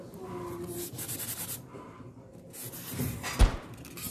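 Toy blocks being handled and pulled out of styrofoam packing: two stretches of rubbing and scraping, then a sharp knock about three and a half seconds in.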